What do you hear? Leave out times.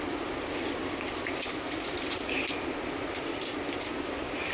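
Carving knife slicing thin shavings from a small limewood blank: faint, irregular crisp cuts and scrapes.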